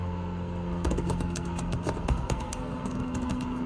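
Typing on a computer keyboard: a quiet run of quick key clicks, starting about a second in, with one louder key press in the middle.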